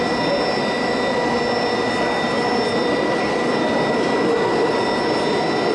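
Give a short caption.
Colliery winding engine running with its large grooved cable drum turning: a steady mechanical rush with a constant high whine.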